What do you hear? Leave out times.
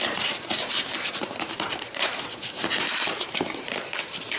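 Foam insert of a hard-shell case being torn and peeled out by hand, making irregular rubbing and tearing noises in bursts, with a couple of short quieter pauses.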